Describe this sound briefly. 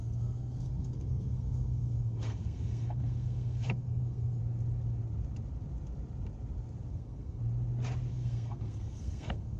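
Car driving on an unplowed snow-covered road, heard from inside the cabin: a steady low rumble of engine and tyres, with a low hum that comes and goes and scattered brief knocks and bumps.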